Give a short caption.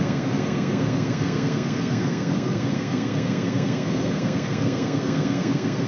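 Combine harvester heard from inside its cab while harvesting corn: a steady drone of engine and threshing machinery with a constant hum.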